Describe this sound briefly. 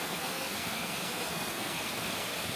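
Heavy rain falling in a steady downpour, a dense, even hiss that holds at the same loudness throughout.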